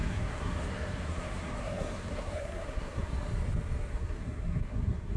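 Renfe Series 447 Cercanías electric multiple unit pulling out of the station, its traction motors giving a steady whine that fades away about two and a half seconds in. Gusty wind rumbles on the microphone throughout.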